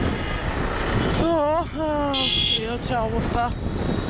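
Steady wind and road rush from a Suzuki Gixxer SF motorcycle riding through city traffic, with the engine note under it. A brief high-pitched sound cuts in for about half a second a little past the middle.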